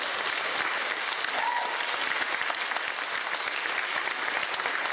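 An audience clapping steadily in sustained applause, with a brief voice calling out about one and a half seconds in.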